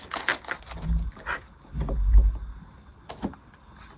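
Banknotes and the envelope pages of a cash binder being handled and turned: soft paper rustles and light clicks, with two dull low bumps about one and two seconds in.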